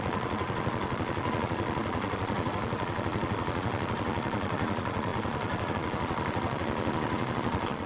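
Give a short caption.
Motorcycle engine idling steadily.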